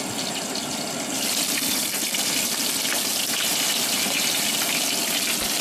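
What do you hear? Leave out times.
Shrimp deep-frying in a pot of oil on a camp stove.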